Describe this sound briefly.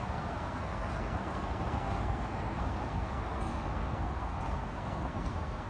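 Steady city road-traffic noise, a constant low rumble.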